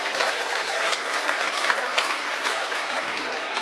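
Audience applause: many people clapping at a steady level.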